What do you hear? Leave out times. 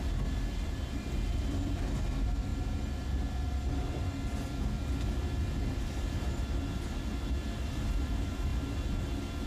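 Tatra T6A2 tram running along the line, heard from on board: a steady low rumble of wheels on rails with several faint steady tones above it.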